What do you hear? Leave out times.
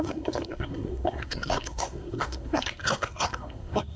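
A person chewing food close to the microphone.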